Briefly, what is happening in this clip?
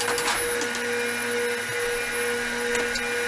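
Ridgid R4520 table saw running steadily, its blade ripping plywood into strips.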